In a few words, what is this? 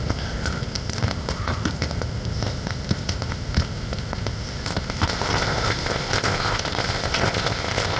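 raindrops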